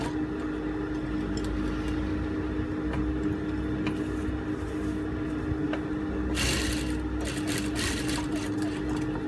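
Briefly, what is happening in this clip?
Juki industrial sewing machine running steadily as it stitches through fabric and a paper pattern, with a constant motor hum. A few brief scratchy bursts come through.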